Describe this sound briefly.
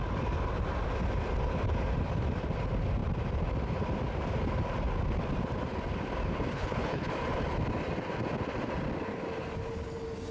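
Freight train rolling past with a steady rumble.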